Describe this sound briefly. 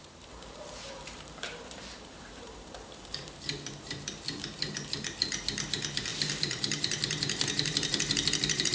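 All-metal model Stirling engine with a walking beam starting up on a spirit burner's heat and coming up to speed: its pistons, beam and crank linkage make a fast, even run of mechanical ticks over a low hum.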